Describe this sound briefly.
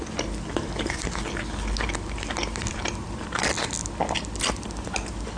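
Close-miked chewing and crunching of a baked bread roll.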